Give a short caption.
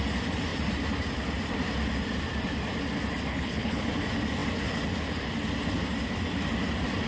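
Covered hopper wagons of a long freight train rolling past close by: a steady rumble of steel wheels on the rails, with a steady high whine running through it.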